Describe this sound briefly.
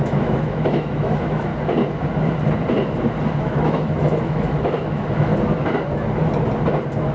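JR 701 series electric train running along the line, heard from inside the rear cab: a steady low hum and running noise with the wheels clicking over the rail joints.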